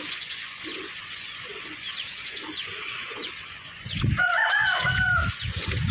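A rooster crowing once, a single call about a second long a little past the middle, heard faintly over low rumbling noise.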